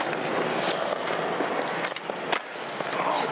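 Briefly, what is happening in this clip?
Skateboard wheels rolling over paved ground in a steady rumble.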